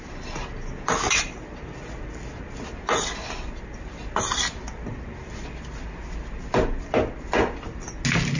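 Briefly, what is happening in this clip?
Metal spoon mixing mashed boiled potato and starch in a stainless steel bowl.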